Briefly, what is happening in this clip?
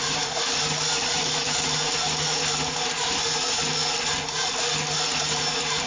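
Claes open-arm industrial sewing machine running a stitch through the boot.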